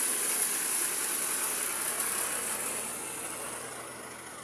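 Motor vehicle engines running close by on a wet road, with a low engine hum under a steady high hiss; the sound fades over the last second or two.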